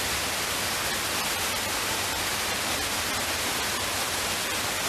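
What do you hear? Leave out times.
Steady rushing hiss of falling water from a large indoor waterfall, even and unbroken.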